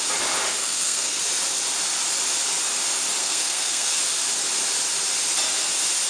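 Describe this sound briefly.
Oxy-methane flame-cutting torch of a CNC gantry cutter hissing steadily as it cuts through 35 mm steel plate.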